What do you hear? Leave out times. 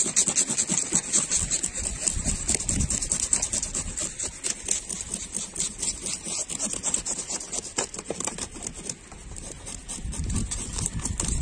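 Knife scraping the scales off a whole pomfret: a fast, continuous run of short rasping strokes.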